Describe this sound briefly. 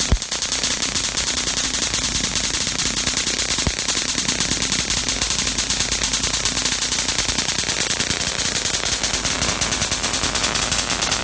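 Homemade high-voltage supply arcing: a fast, continuous crackle of small sparks.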